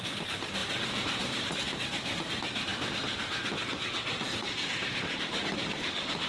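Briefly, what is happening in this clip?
Durango & Silverton narrow-gauge steam locomotive 473, a K-28 2-8-2, running up close and passing with its train.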